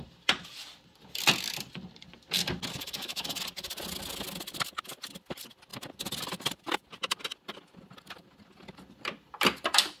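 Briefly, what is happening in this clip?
Hand ratchet clicking in rapid runs as a 10 mm bolt holding the headlight is loosened through a set of extensions, with sharp clinks of the tools on metal.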